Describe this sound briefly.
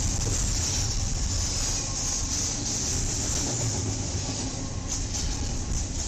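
Double-stack container train's cars rolling past at close range: a loud steady rumble of steel wheels on rail with a hiss over it, swelling and easing a little as the cars go by.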